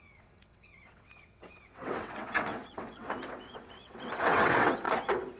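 Small birds chirping over and over in short hooked notes, while a corrugated metal sheet lid is lifted and pushed open: two noisy scraping swells, the louder one about four and a half seconds in, with a few sharp clicks at its end.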